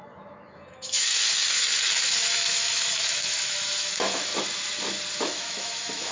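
Finely chopped onions dropped into hot oil in a steel pan: a sudden loud sizzle about half a second in that slowly dies down as the onions start to fry. From about three and a half seconds in, a few sharp knocks against the pan.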